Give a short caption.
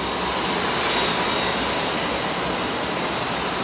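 Airbus A321's CFM56 jet engines at taxi power.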